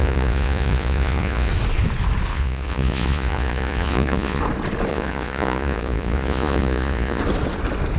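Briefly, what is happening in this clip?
Wind rushing over the microphone as a mountain bike rides a dirt singletrack, with the tyres rolling on dirt and frequent clicks and rattles from the bike going over bumps.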